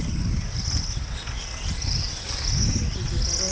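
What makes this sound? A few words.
RC car engine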